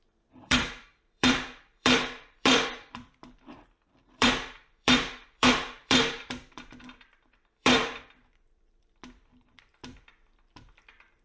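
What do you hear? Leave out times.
A knife blade striking down again and again on a roasted lamb's skull on a plate, about two dozen sharp, irregular blows as it fails to split the bone.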